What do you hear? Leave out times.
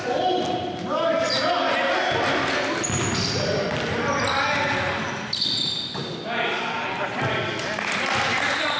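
Basketball being dribbled and bounced on a hardwood gym floor during play, over players' and onlookers' voices calling out throughout. It all echoes in the large gymnasium.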